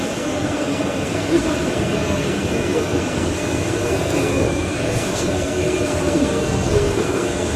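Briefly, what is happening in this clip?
Cabin noise on the upper deck of a battery-electric double-decker bus on the move: a steady rumble of road and running noise with a faint thin high whine. Passengers can be heard talking quietly underneath.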